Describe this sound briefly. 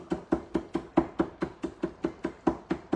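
Kitchen knife chopping fresh parsley on a wooden chopping board.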